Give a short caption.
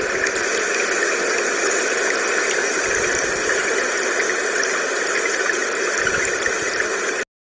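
Flowing river water.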